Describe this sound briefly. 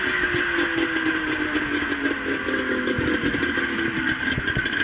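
Suzuki Jimny SJ30's small two-stroke three-cylinder engine working off-road at a distance.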